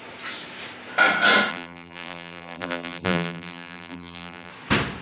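A few sharp knocks and bumps: two close together about a second in, another near three seconds, and a single one near the end.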